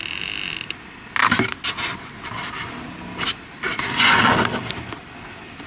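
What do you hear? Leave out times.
Handling noise from a handheld camera.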